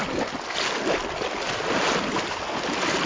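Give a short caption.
Sea water sloshing and splashing around legs in waders wading through deep water: a steady churning rush that surges with each stride.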